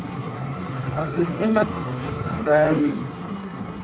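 Off-road 4x4 engine running steadily at low revs with a low hum, and short bursts of voices twice in the middle.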